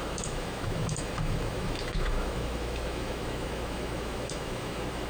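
A handful of faint computer mouse clicks, spaced unevenly, over near-silent room tone.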